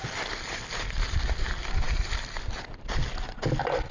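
Aluminium foil crinkling as hands fold and press it down around a tray, with a few soft thumps on the wooden board and wind rumbling on the microphone.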